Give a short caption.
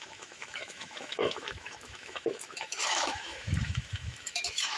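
A spatula scraping and clinking against a cooking pan as chicken and fried potatoes are stirred together. The strokes come in irregular bouts.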